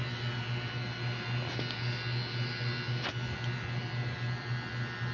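Steady low electrical hum with faint steady whines above it, and two short clicks, about one and a half and three seconds in.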